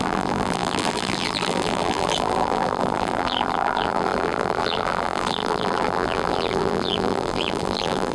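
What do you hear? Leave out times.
Small birds chirping in the branches.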